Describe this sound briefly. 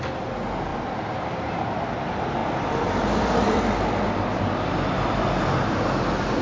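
A motor vehicle driving past on a city street.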